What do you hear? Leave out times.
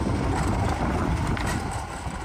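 Mahindra Bolero's diesel engine running under load as the SUV crawls up out of a rocky pit, with a few sharp knocks from the rocks under it and wind on the microphone.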